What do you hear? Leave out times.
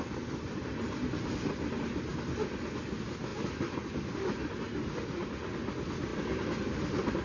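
Freight train of open-top coal cars rolling past at close range: a continuous rumble of steel wheels on rail with a repeated clickety-clack of wheelsets over the track.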